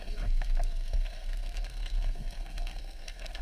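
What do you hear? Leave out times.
Muffled underwater sound of a diver's breathing.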